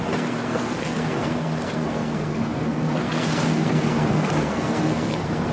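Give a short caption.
Powerboat engines running at speed as boats pass, their hum sliding in pitch early on and steadier later, over the rush of water from the hulls and wakes and wind on the microphone.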